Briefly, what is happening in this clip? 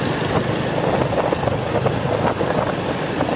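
Motorcycle engine running while riding along at a steady pace, mixed with wind and road noise.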